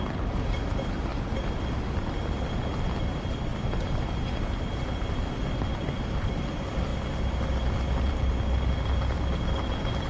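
Steady city street noise in typhoon wind and rain, with a low rumble that grows louder about seven and a half seconds in and a faint steady high whine running through it.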